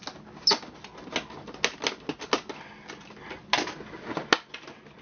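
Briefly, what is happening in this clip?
Plastic packaging being cut and pried off a plastic toy ramp on a cardboard tray: a run of irregular sharp clicks and snaps.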